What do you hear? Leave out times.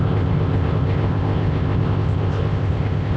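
Steady road and engine noise inside a car cabin at motorway speed, with a strong low hum underneath.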